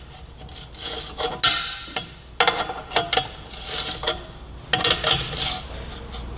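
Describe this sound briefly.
A 17 mm wrench tightening a motorcycle exhaust oxygen sensor into its header bung. It makes clusters of short metallic clicks and scrapes as the wrench is shifted and pulled on the sensor's hex.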